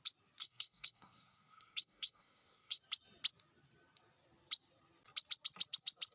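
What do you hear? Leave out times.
A male brown-throated sunbird singing.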